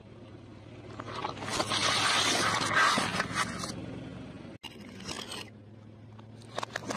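Car tyre rolling slowly over objects and crushing them: a loud crunching, scraping stretch from about one and a half to three and a half seconds in as it flattens plastic trays filled with water beads, then a run of sharp cracks near the end. A low steady engine hum sits underneath.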